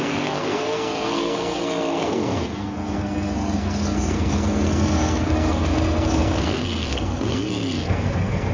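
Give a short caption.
Muscle car engines at a drag strip: cars launching and accelerating away, engine pitch climbing and falling through gear changes, with steadier stretches of engine running and revving between runs. The sound changes abruptly a few times as one car gives way to the next.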